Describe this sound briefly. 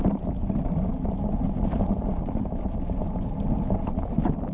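Mountain bike descending a rough trail: a continuous, irregular clatter of knocks and rattles as the tyres, suspension and chain bounce over rocks and roots, over a low rumble.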